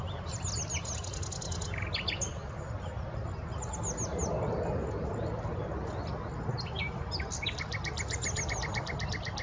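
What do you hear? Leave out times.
Common nightingale singing.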